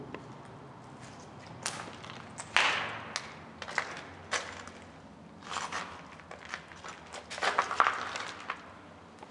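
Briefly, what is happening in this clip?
Footsteps at an irregular walking pace.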